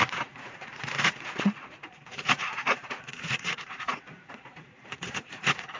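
Kitchen knife shredding a hand-held wedge of raw cabbage: a run of crisp, irregular cutting crunches as thin strips are shaved off.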